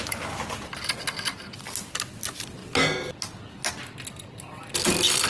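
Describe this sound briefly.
Workshop assembly sounds.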